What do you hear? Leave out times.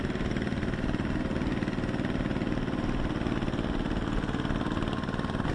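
Tractor engine running steadily.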